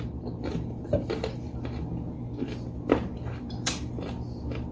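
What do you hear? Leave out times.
Crisp, crunchy chewing and biting of raw green mango slices: irregular crackling crunches.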